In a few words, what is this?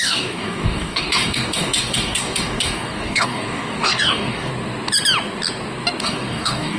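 parakeet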